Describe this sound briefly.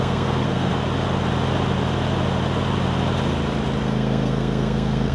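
John Deere LX277 riding mower's engine running steadily.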